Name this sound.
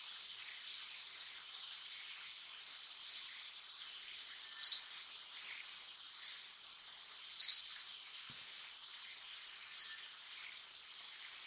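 insects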